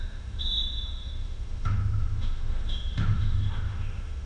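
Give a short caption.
A volleyball being struck during a rally.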